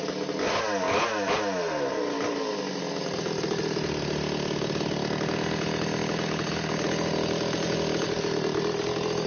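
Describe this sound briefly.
Stihl 066 two-stroke chainsaw with a homemade exhaust pipe and baffle, running.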